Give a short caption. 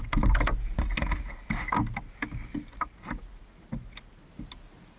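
The 30cc two-stroke petrol engine of an RC catamaran, fitted with a tuned exhaust pipe, runs loud.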